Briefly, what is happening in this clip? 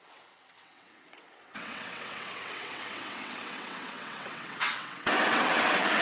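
Diesel engine of a JCB telehandler running as the machine drives close past.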